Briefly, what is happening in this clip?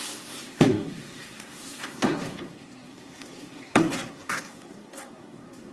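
A few metal clanks and knocks of a pot being handled.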